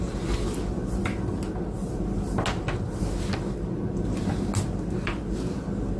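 Small, sharp clicks of a metal 3.5 mm earphone plug being handled and fitted into its plastic housing: one about two seconds in, the loudest about four seconds in, and a fainter one just after. A faint low hum runs underneath.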